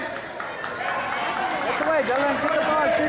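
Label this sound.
basketball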